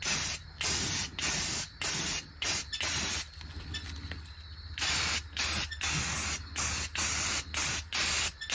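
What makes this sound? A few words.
spray can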